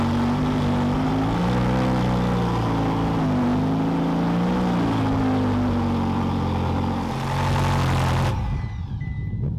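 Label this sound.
car engine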